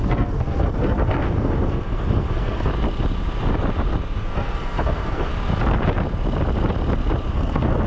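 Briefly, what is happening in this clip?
Wind rushing over the microphone of a moving motor scooter, with the scooter's engine running steadily underneath and a faint whine that comes and goes.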